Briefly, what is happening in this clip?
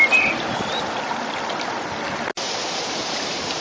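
Floodwater flowing steadily along a flooded ditch and across a path, an even rushing noise.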